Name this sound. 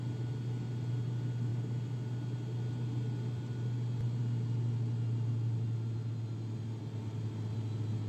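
aircraft engine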